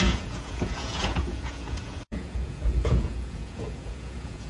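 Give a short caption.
Tongs and a spatula stirring a noodle, seafood and vegetable stir-fry in a frying pan, with irregular sharp clicks and knocks of the utensils against the pan.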